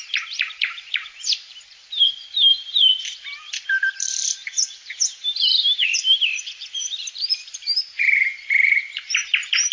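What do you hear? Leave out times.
Blue tit nestlings begging in a nest box.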